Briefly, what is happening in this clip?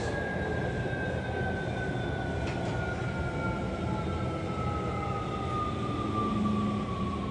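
Tokyo Metro 17000 series motor car's Hitachi SiC-VVVF inverter and traction motors whining as the train slows, the pitch falling steadily, over a steady rumble of wheels on rail heard inside the car.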